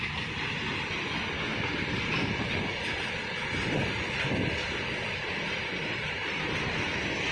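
Open-top freight wagons of a goods train rolling past at speed: a steady, continuous noise of steel wheels running on the rails.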